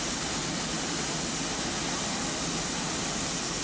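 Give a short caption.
Steam hissing steadily from BR Standard Class 7 'Britannia' Pacific steam locomotive 70013 while it stands, with no exhaust beats.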